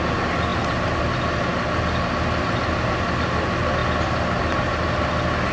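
Heavy engine running steadily: a constant low drone with a faint, unchanging high tone above it.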